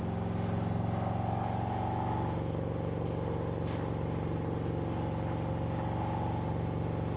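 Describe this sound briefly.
2017 Harley-Davidson Road Glide Special's Milwaukee-Eight V-twin running at a steady cruise.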